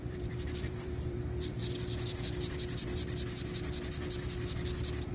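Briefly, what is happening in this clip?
Felt-tip marker scratching across paper in repeated coloring strokes, in stretches broken by short pauses, over a steady low hum.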